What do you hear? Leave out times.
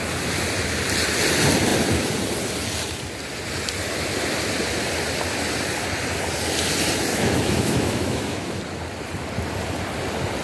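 Choppy sea waves washing against a rocky shore, with wind buffeting the microphone.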